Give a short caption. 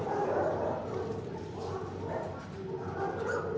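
A steady low hum.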